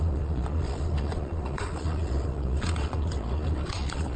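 A clear plastic ring binder being handled: three sharp clicks and light plastic crackling as the binder is opened and its plastic pouch pages are turned, over a low steady hum.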